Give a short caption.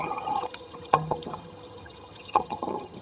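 Underwater ambience with scattered sharp clicks and pops, and two louder bursts of rushing, bubbling noise.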